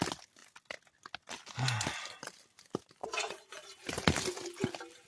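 Clinks, knocks and crinkly rustling from handling coffee-making gear, with a faint steady tone coming in about three seconds in.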